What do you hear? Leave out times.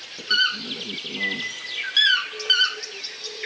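Toucan calling.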